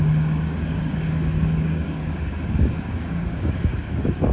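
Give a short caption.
Class 222 Meridian diesel multiple unit pulling out and accelerating away.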